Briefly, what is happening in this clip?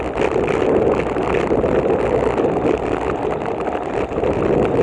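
Steady wind and road noise of a bicycle riding along a paved city street, picked up by a camera mounted on the bike, with frequent small rattles and clicks as it goes over the pavement.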